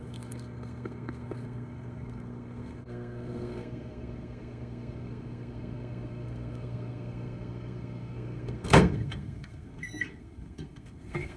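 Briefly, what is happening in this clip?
Emerson microwave oven running with a steady hum.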